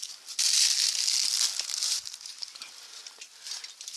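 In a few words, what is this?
rustling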